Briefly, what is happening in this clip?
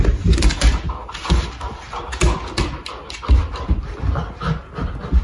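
Yellow Labrador retriever puppy playing tug with a rubber toy: panting and scuffling, with irregular clicks and knocks throughout.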